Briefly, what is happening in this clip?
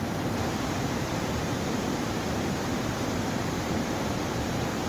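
Steady rushing of water pouring through a dam, an even, unbroken noise with no changes.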